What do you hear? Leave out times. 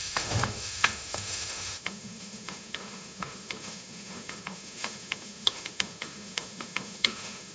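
Diced onion sizzling in hot olive oil in a steel wok.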